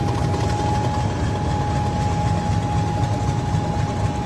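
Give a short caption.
Class 50 diesel locomotive's English Electric 16-cylinder engine under power as the loco pulls slowly away, a steady deep rumble with a steady high whine over it.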